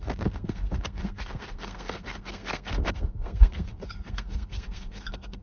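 Paintbrush scratching and rubbing on paper, close-miked: a dense, irregular run of small clicks and scrapes over a faint low hum, with one heavier thump a little past halfway.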